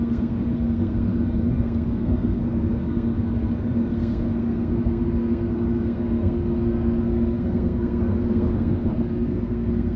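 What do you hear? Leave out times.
London Underground District line S7 Stock train running steadily between stations, heard from inside the carriage: an even rumble with a constant low hum.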